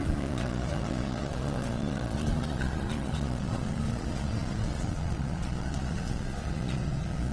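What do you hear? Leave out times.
Zero-turn mower's two-cylinder Kohler engine running steadily under load while the mower cuts through thick grass and brush, with a few short sharp ticks.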